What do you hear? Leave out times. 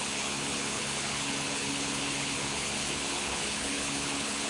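Steady hiss with a faint low hum, the background noise of a home recording with nobody speaking.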